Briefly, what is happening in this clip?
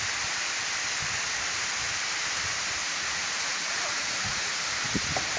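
Waterfall pouring down a rock face into a pool: a steady, even rush of falling water, mostly high and hissing.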